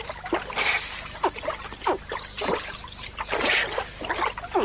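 Giant otters splashing and sloshing through shallow river water as they tussle with a baby caiman: a quick, irregular series of splashes and gulps of water.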